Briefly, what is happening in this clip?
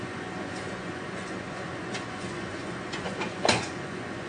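Kitchen clatter: a handful of light clinks and taps of dishes or utensils over a steady background hum.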